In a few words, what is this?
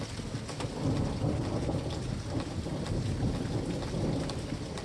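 thunderstorm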